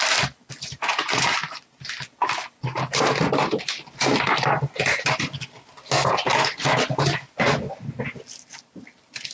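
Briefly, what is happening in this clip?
Foil hockey card packs being torn open.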